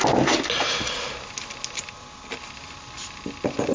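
Small steel parts of a homemade single-shot rifle action clicking and clinking as the pins and hammer are handled and fitted. A brief clatter comes at the start, then scattered single ticks, and a short cluster of clicks near the end.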